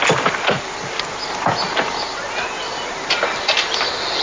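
Scattered clicks and knocks as an Alfa Romeo 164's doors are unlatched and swung open, with faint bird chirps near the end.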